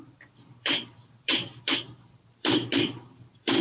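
Chalk writing on a blackboard: about six short, sharp taps at irregular intervals as the strokes hit the board.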